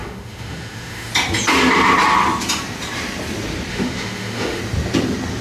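Footsteps along the wall panels of a modular elevator hoistway lying on its side: uneven thuds that rattle the steel frame, the heaviest pair about one and a half seconds in, lighter steps after.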